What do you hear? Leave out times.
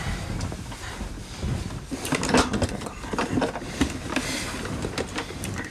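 Large plastic Nerf blaster being picked up and handled: a run of irregular plastic clunks, clicks and rattles.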